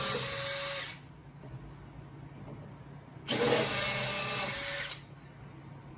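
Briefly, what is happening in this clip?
Cordless drill driving 1.25-inch screws through the side panels of two clamped cabinets.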